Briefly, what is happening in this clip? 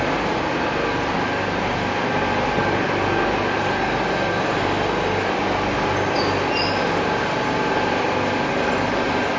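Steady drone of factory machinery in a briquette plant, with a thin high whine held throughout. A few light knocks sound over it.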